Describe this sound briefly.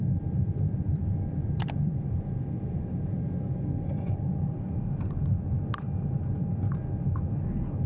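Steady low rumble of a Boeing 767-400's engines and airflow, heard inside the economy cabin, with a faint steady hum.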